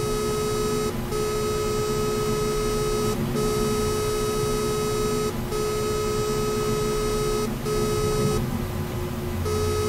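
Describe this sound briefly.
Mobile PERS emergency pendant buzzing while it tries to establish a connection to the monitoring center.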